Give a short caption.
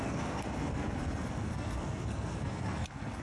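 Steady loud rushing of wind buffeting the microphone over breaking surf, with a few faint clicks.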